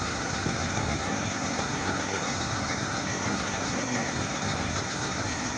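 Combine harvester running steadily while its unloading auger discharges threshed wheat grain in a continuous stream onto a pile.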